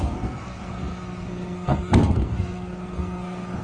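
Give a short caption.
A Mack garbage truck runs its McNeilus rear loader's hydraulic packer with a steady hum.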